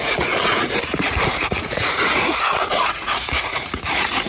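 A taped cardboard shipping box being handled and worked open: cardboard scraping and rustling, with a string of short clicks and knocks, the sharpest at the very start.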